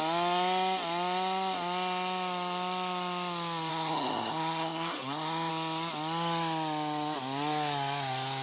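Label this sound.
chainsaw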